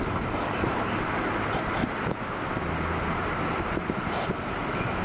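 STH-10 fire siren sounding steadily, a loud rough tone carried over low vehicle noise.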